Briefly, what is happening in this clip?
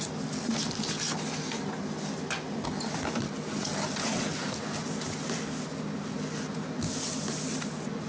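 Paper and a book being handled: a card and the book's cover rustling and sliding under the fingers in short bursts, with a few light knocks.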